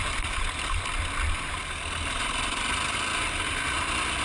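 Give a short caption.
Sport ATV (quad) engine running steadily while riding a rough dirt trail, with wind noise on the mounted camera's microphone.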